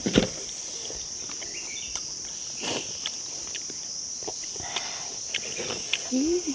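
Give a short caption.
A steady, high-pitched chorus of insects, with scattered small clicks and knocks over it.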